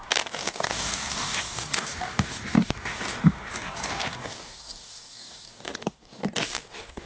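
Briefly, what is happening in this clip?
Footsteps crunching on wood-chip mulch.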